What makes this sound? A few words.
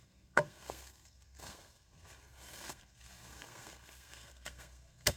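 chopping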